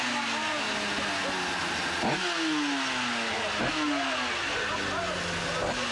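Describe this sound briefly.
Minarelli AM6 two-stroke single, kitted to 100cc with a 2Fast cylinder, making a first full-throttle power run on a motorcycle dynamometer.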